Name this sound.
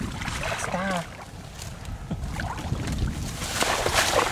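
water splashing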